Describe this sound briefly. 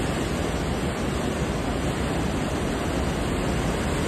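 Steady rushing of churning white water along the hull of a Navy ship running at high speed.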